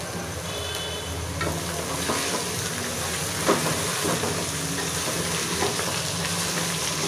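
Sliced onions and bitter gourd frying in hot oil in an aluminium pressure cooker, a steady sizzle. From about one and a half seconds in, a wooden spoon stirs them, with a few knocks and scrapes against the pot, the sharpest about three and a half seconds in. The onions are being fried until translucent.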